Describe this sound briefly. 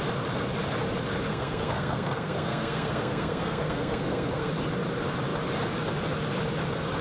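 Steady wind rush on the microphone of a handlebar-mounted camera on a bicycle riding fast, with a low steady road hum underneath.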